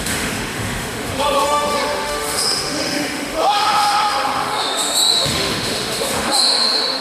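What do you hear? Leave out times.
A basketball bouncing on a wooden gym floor during play, with players' shouts and calls echoing in a large sports hall.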